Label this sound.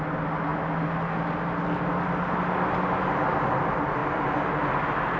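ambient noise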